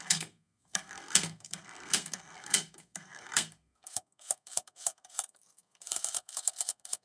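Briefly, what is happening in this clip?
Steel marbles clicking and clinking against each other and hard surfaces.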